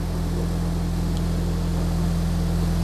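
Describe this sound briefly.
Parts tumbler running in the shop, a steady low hum that does not change.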